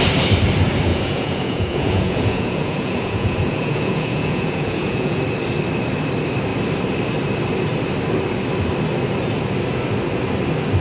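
Interior of an R142 subway car running: a steady rumble of wheels and running gear, with a faint high whine over it.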